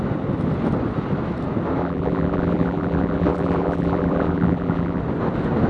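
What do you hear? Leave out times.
Wind rushing over the microphone of a moving motorcycle, mixed with road and engine noise as a steady rush with no clear engine note.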